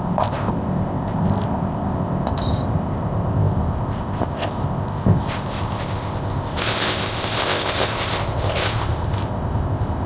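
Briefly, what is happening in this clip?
Light clinks and knocks of kitchenware being handled and set down.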